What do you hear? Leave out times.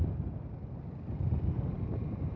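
Wind buffeting the microphone as a rough, steady low rumble.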